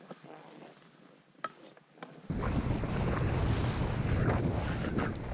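Wind buffeting the microphone of a skier's body-mounted camera during a fast powder descent. It comes in suddenly and loud about two and a half seconds in. Before that, a quieter hiss of skis through snow with a few small clicks.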